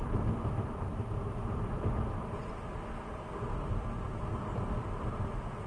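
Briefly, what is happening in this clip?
Car driving at a steady speed, heard from inside the cabin: a steady low rumble of tyres on the road and the engine.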